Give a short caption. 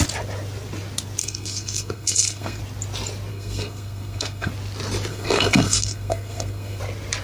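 A plastic basket of cat toys being handled: scattered rustles, scrapes and small clicks as the toys shift and the cloth over the basket moves.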